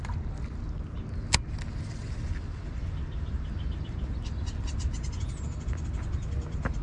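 Outdoor ambience with a steady low rumble and a single sharp click about one and a half seconds in. Around four and a half to five and a half seconds in comes a quick run of high chirps ending in a short falling whistle.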